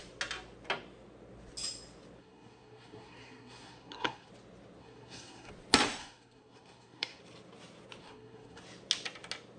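Handling noises as a plastic funnel is set in the engine's oil filler and an oil jug readied: scattered light clicks and knocks, a sharper knock about five and a half seconds in, and a quick run of clicks near the end.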